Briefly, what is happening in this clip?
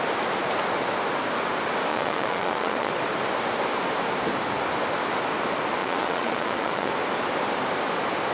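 Big-water whitewater rapid rushing steadily.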